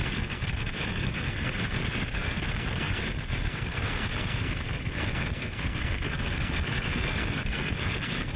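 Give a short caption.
Steady wind buffeting on the microphone of a RIB boat running fast, mixed with the rush of water along the hull and the boat's engine.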